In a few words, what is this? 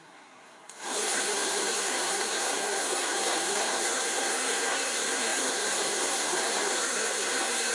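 hair dryer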